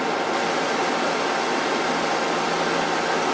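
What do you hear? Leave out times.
Steady background hiss with a faint low hum, like a fan or air conditioner running in a small room; no distinct event stands out.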